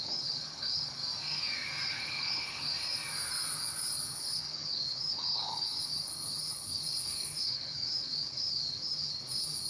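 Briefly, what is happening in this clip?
Crickets chirping in a steady, continuous fast trill.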